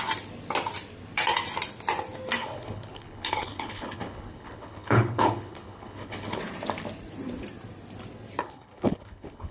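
A steel spoon scraping and clinking against a small steel cup and a stainless steel mixing bowl as a thick paste is scraped out onto raw chicken. The clicks and knocks come irregularly, the loudest about one and a half, three and a half and five seconds in.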